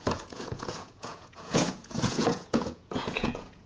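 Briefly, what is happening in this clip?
Cardboard box of football trading cards being handled and opened on a tabletop.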